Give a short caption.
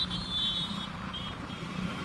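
Steady road and engine noise from a moving vehicle.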